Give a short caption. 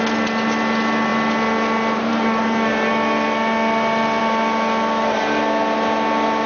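Hydraulic power pack of a three-stage compression scrap-metal baling press running under load, a steady machine whine whose pitch shifts and glides as the rams move through the compression stages.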